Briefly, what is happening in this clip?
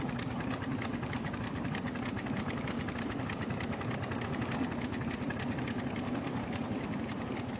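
Miniature 7¼-inch gauge steam locomotive running along the track, heard from the driver's seat: a steady, fast, even beat of exhaust and running gear over the rails.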